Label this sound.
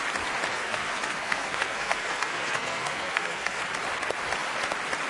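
audience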